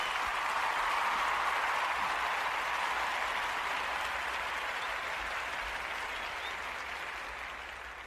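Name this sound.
applause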